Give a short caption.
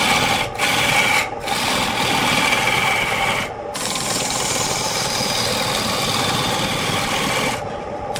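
Hand-held turning chisel cutting a large block of wood spinning on an electric wood lathe: a continuous scraping rasp, broken by many short pauses as the tool comes off the wood, with faint thin whistling tones sliding down in pitch.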